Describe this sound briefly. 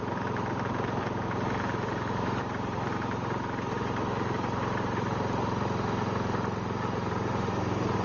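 Motor-driven mincing grinder running steadily with a constant hum while it grinds and extrudes a peanut mixture for sambal pecel.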